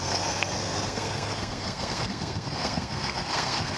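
Motorbike riding in scooter traffic: steady wind rush over the microphone with a low engine hum beneath that fades about halfway through.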